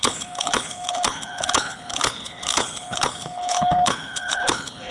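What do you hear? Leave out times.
Rapid gunfire from a revolver and a long gun.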